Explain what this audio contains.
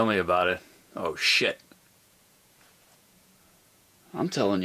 Sound effects > Human sounds and actions
Henchman #1 Voice Lines
Send us what you use it in! We'd love to see your work. Check it out here!